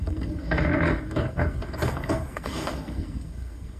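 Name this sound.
clicks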